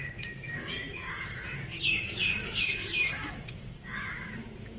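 A bird chirping: a quick run of about four short, high, falling chirps about two seconds in, against a quiet background.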